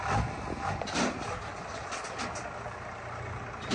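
12-valve Cummins inline-six diesel running at low revs as the lifted truck creeps up steel trailer ramps, with a few sharp metal clunks from the ramps and trailer under the tyres, the loudest near the end.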